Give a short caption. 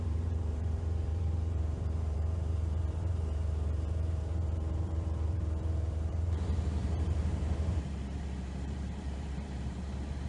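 Engine and propeller of a single-engine light aircraft droning steadily in flight, heard from inside the cabin.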